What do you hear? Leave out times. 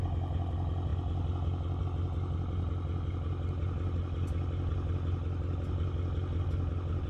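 Straight-piped exhaust of a tuned Audi S7's twin-turbo V8 idling steadily with a deep, even drone.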